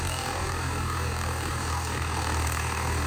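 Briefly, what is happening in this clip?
Diesel engine of a Swaraj 744 FE tractor running steadily.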